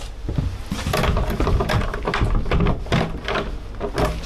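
Footsteps and a door being handled indoors: a string of irregular sharp knocks and clicks, about one or two a second, over a low room rumble.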